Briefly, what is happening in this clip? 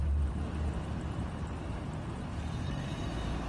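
Delivery truck's engine idling steadily.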